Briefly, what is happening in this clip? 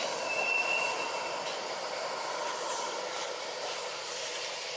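Steady hissing outdoor ambience among the trees.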